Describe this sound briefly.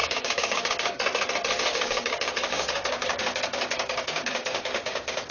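Wind-up clockwork frog bath toy paddling in shallow tub water.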